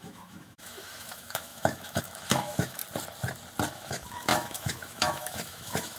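A ladle stirring nettle curry in a metal pan over a wood fire, scraping and knocking against the pan about twice a second, over the curry's steady sizzling. It starts about half a second in.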